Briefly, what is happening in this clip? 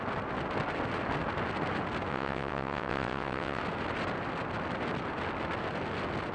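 Steady rush of wind over the microphone of a camera on a motorcycle riding at road speed, the bike's running noise buried in the wind.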